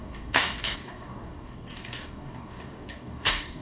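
Sharp handling clicks at a kitchen counter, as hands work a roast on aluminum foil among seasoning bottles. There is one click with a smaller one just after it about half a second in, and another near the end, over a low steady background hum.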